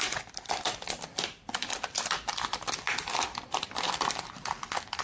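Crinkly wrapper of a 1990 Leaf baseball card pack being handled and torn open by hand, a dense irregular crackling throughout.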